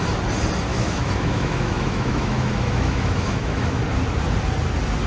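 Old city bus driving, heard from inside the cabin: a loud, steady engine drone mixed with road and wind noise.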